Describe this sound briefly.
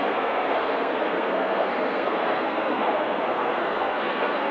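Continuous loud din of a car-body assembly line.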